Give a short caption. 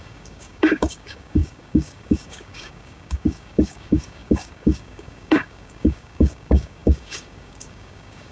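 Round blending brush dabbing ink onto a paper snowflake on a craft mat.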